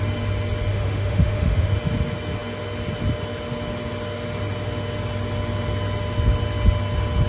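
Steady machine hum and hiss, with a few short low knocks as the metal valve block is handled and set down on the bench.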